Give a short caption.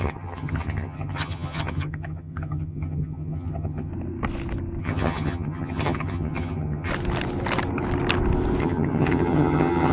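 Scattered clicks and scuffs on gravel.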